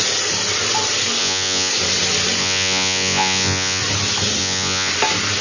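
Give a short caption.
Raw mutton frying in hot oil in a pot.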